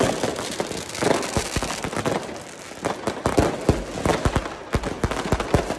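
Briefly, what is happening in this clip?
Dense barrage of New Year's firecrackers and fireworks going off in the street, rapid bangs and crackling throughout.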